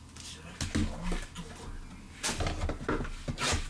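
A cardboard trading-card hobby box and cards being handled on a tabletop: a sharp knock about a second in, then a run of short taps and scrapes.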